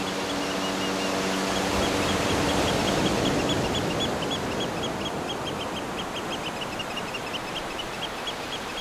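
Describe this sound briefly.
Outdoor ambience fading in and out.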